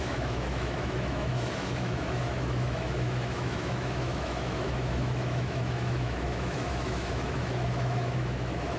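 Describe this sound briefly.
Tour boat's engine running steadily with a low drone, over the wash of water along the hull.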